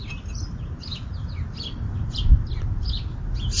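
Small birds chirping in short repeated notes over a low steady rumble, with one soft thump about two and a half seconds in.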